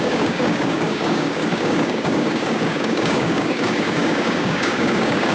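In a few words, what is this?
fireworks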